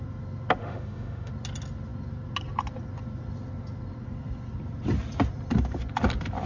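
A few sharp clicks of a metal fork and glass jar as sun-dried tomatoes are lifted out and the jar is closed, then a cluster of louder knocks and rustling near the end as the jar is put away, over a steady low hum.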